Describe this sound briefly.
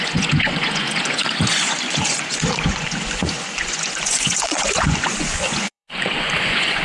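A canoe being paddled in the rain: a steady hiss of rain on the lake, with irregular soft knocks and splashes of water against the hull.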